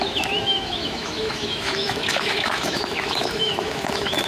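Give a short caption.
Small birds chirping and calling over light outdoor background noise, with scattered short clicks.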